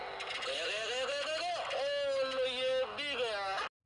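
FM radio broadcast playing through the small speaker of a solar-powered trainer's FM receiver: a voice over a steady hiss, cutting off abruptly near the end.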